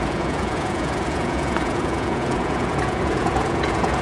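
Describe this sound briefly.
Class 31 diesel locomotive 31190 (D5613) passing with a train of open box wagons.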